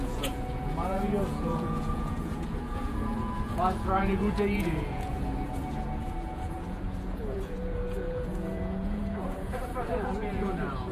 Václavské náměstí, Prag, Tschechische Republik - Václavské náměstí, Praha - thajská masáž promotion
Václavské náměstí, Praha - thajská masáž promotion. Some guy in a Santa Claus costume promoting for "thajská masáž" in several different languages. [I used Olympus LS-11 with external binaural microphones Soundman OKM II AVPOP A3]
Prague, Czech Republic, 3 December 2010